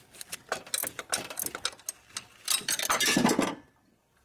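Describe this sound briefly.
Metal hand tools clinking and rattling.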